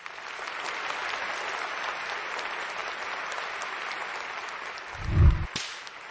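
Crowd applause fading in and then holding steady. Near the end comes one loud deep boom, followed by a sharp click.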